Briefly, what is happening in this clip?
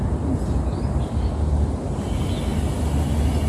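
Steady low rumble of outdoor background noise, without clear individual events.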